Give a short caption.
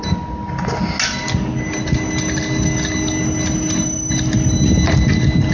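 Electric motors of a self-levelling work platform running as it rolls slowly over a raised mat, a steady whir with a thin high whine over a low rumble.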